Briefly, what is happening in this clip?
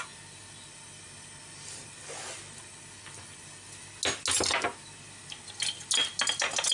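A few light knife taps on a plastic cutting board.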